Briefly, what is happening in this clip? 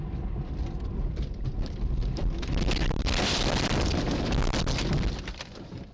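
A car leaving a snowy road into the roadside, heard from inside.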